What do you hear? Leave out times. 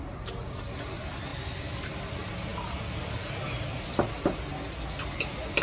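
Metal chopsticks and a spoon clicking and clinking against a ceramic bowl while eating rice noodles: a scattering of sharp clicks.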